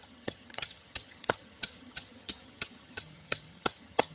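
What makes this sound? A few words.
pestle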